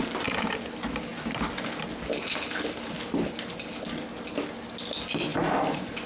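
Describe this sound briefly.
Trail mix of peanuts, M&M's and banana chips being poured from a glass jar into plastic zipper bags: nuts and candy rattling and clattering in irregular spurts, with crinkling of the plastic bags.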